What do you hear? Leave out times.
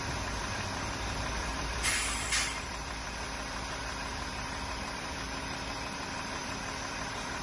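Volvo A35F articulated hauler's D13 six-cylinder diesel running steadily as the dump body is hydraulically raised.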